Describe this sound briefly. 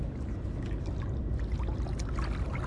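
Water splashing and sloshing in short, irregular bursts as a landing net holding a freshly caught flounder is worked at the surface.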